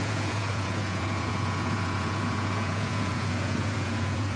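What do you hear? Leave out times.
Combine's engine running steadily at an even speed, a loud, unchanging low hum.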